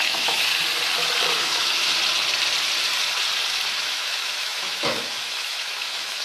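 Raw mutton pieces sizzling loudly in hot oil with whole spices in a steel karahi, just added to the pan and starting to sear. The sizzle eases slowly, with one short louder bump about five seconds in.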